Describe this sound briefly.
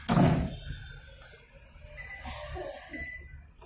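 A microwave oven handled.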